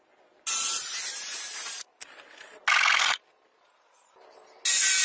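Three bursts of hissing noise, each starting and stopping abruptly: a longer one about a second in, a louder short one around the middle, and another near the end.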